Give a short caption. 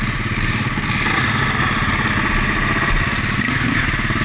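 Off-road dirt bike engine running along a muddy trail, the revs rising and falling with the throttle, with several sharp knocks over the ride.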